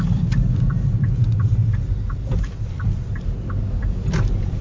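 Passenger-cabin sound of a car rolling slowly: a steady low engine and road rumble, with the turn indicator ticking about three times a second as it turns into a driveway. A single sharp knock about four seconds in.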